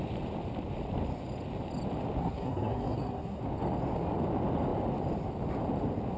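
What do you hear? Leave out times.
Wind noise buffeting the handlebar camera's microphone while a bicycle rolls steadily along a gravel trail, with the low rumble of tyres on the stone.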